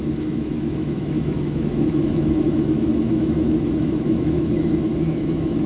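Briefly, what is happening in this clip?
Boeing 737-700's CFM56-7B jet engines heard from inside the cabin while taxiing.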